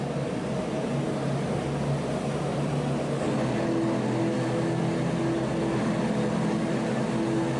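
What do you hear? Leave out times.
New Holland L170 skid-steer's diesel engine running steadily under load while its front-mounted sawdust spreader works.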